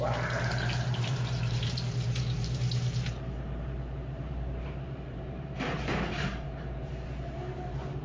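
Water boiling and steam hissing in a stainless steel steamer of oysters, a steady hiss over a low hum that cuts off suddenly about three and a half seconds in. After that it is much quieter, with one brief noise about six seconds in.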